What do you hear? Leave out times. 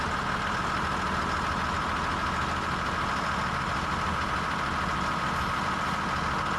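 A Gradall G3WD wheeled excavator's diesel engine starts and settles into a steady run.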